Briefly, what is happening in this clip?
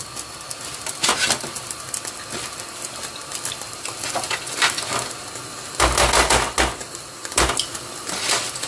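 A spoon stirring thick tomato-and-mince sauce in a pot.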